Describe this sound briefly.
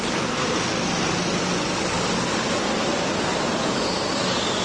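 Go-karts lapping an indoor track: a loud, continuous motor noise whose pitch keeps rising and falling as they speed up and slow for the corners, heard inside a low concrete hall.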